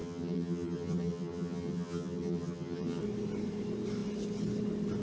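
A steady low hum of several even tones, with a few faint soft rustles over it.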